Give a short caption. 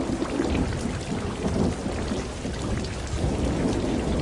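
Thunderstorm sound.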